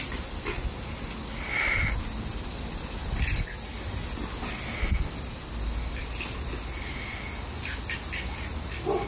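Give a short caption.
Steady high-pitched outdoor hiss, with a few short soft knocks and several brief faint chirps.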